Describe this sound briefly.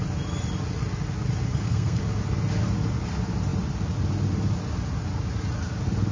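Dense road traffic of motorcycles and cars crossing a railway level crossing, with many small engines running together in a steady low rumble that swells and eases.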